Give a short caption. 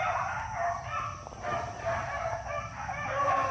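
A pack of beagles baying on a rabbit's trail.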